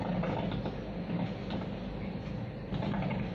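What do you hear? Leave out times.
A small plastic toy bicycle's knobbly wheels rolling back and forth across a tabletop: a continuous dry rattle of many small clicks.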